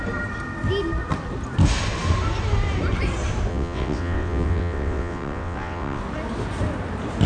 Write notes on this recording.
kinderstimmen, geräusche vom bolzplatz, verkehr in der ferne. und irgendwas mysteriöses klopft da, keiner wusste, wo das herkommt...